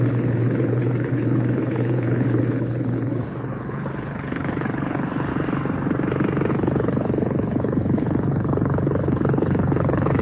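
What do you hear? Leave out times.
Westland Lynx helicopter running: the steady beat of the rotors and the whine of the turbines.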